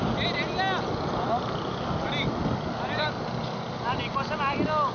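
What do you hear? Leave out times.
Indistinct voices of players calling and chatting across an open cricket field, heard faintly at a distance, over a steady low hum.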